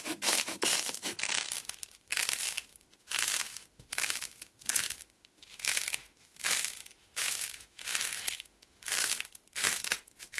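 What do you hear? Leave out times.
Hands squeezing, pulling and pressing slime.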